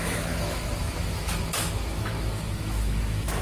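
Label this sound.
printer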